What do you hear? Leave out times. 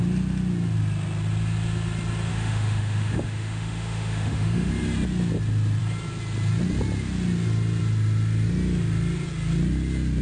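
BMW E46 M3's S54 straight-six idling through a Solid Design titanium aftermarket muffler, with a few short throttle blips whose pitch rises and falls.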